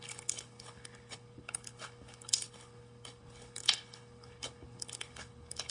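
Sticky purple glitter slime being kneaded and pressed against a tabletop by hand, giving off irregular wet clicks, pops and crackles as it sticks and pulls away, with two louder pops about two and a half and four seconds in.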